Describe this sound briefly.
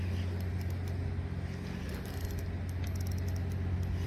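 Spinning reel being cranked steadily, winding in line against a fish that is fighting on the hook, over a constant low hum.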